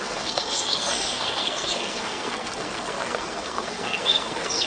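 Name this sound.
bird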